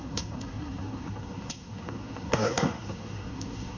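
Water boiling in a stainless steel stockpot of giant freshwater prawns, over a steady low hum. A few sharp clicks and a short louder rustle near three seconds in.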